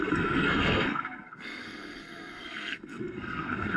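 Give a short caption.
A diver breathing underwater through a compressor-fed hookah regulator.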